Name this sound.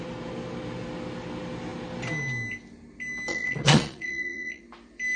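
microwave oven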